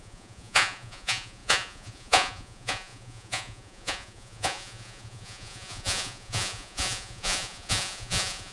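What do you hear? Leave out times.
Sharp knocks and clicks in irregular clusters of two to five, from a kitchen knife striking a training dummy in quick slash-and-stab combinations. A steady low hum runs underneath.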